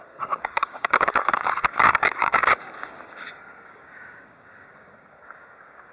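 Close camera-handling noise: quick clicks and rustles for about three seconds, stopping suddenly, then a steady low hiss.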